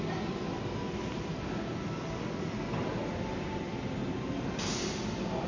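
Steady low rumbling background noise of a large indoor mall hall, with a brief hiss about five seconds in.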